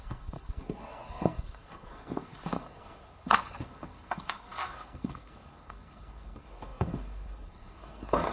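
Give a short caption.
Footsteps over loose boards and scattered debris on a littered floor.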